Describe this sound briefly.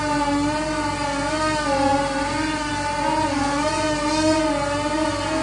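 The two small electric motors and propellers of a homemade RC blimp whining steadily, pitch wavering a little with throttle changes.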